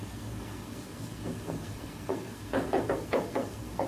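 Dry-erase marker writing on a whiteboard: a quick run of short strokes and taps that starts about one and a half seconds in, as a word is written out.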